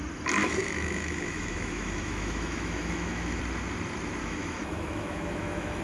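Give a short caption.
Reef aquarium equipment running: a steady hum and water noise from the hang-on-back protein skimmer and tank circulation.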